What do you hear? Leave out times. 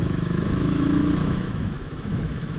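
Motorcycle engine running as the bike is ridden over rough off-road ground.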